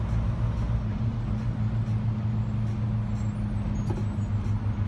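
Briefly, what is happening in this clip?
Vehicle engine running with a steady low drone, heard from inside the cab, over the hiss of surrounding freeway traffic.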